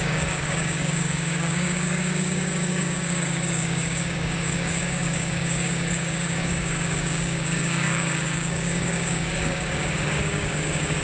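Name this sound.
drone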